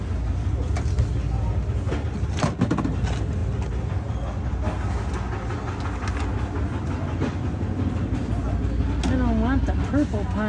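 Steady low rumble of store background noise, with two sharp knocks about two and a half seconds in and a woman's voice speaking near the end.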